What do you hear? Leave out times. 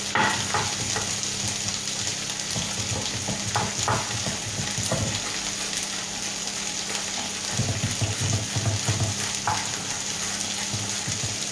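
Thinly sliced artichokes sizzling steadily in oil in a frying pan. A few sharp knife taps on a wooden cutting board as parsley is chopped.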